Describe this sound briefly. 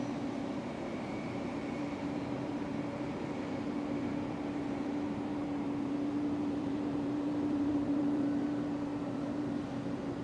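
Steady machinery hum in a factory hall: a constant mid-pitched drone over a bed of mechanical noise, swelling and easing a little in level without a break.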